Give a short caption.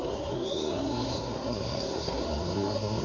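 Drag racing car engines running at high revs at the starting line.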